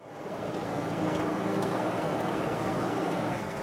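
Steady noise inside a moving car: a low engine hum and the rush of road noise, fading in over the first half second.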